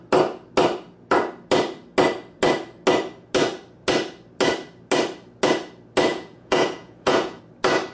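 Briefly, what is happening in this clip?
Carpenter's claw hammer peening a brass rivet held up on a socket in a bench vise.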